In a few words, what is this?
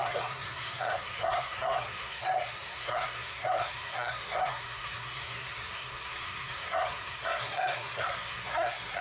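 dog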